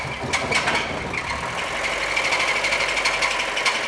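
Fiat car engine running with a rattling knock, sharp knocks most marked in the first second and a half. The engine has been run with no oil left in it, and it sounds almost as if it had no oil.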